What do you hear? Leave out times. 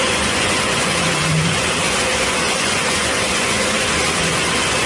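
Conveyor line running.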